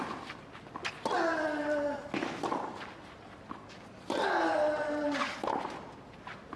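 Tennis rally on a clay court: racket strikes on the ball about every second and a half, with a player's loud grunt, falling in pitch, on every other shot, twice and again at the very end.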